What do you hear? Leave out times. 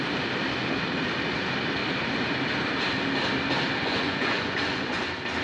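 Mixed freight train's wagons rolling past at close range: a steady rumble of steel wheels on the rails.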